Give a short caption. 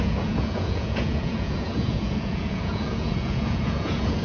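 Freight train of open-top hopper cars passing close by: a steady rumble of steel wheels on the rails, with scattered clicks as the wheels cross the rail joints.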